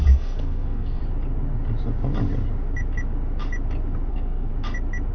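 About eight short, high touch-confirmation beeps from an Android touchscreen car radio as its screen is tapped, some in quick pairs. They sound over the steady low hum of an idling vehicle engine, with a low bump at the start.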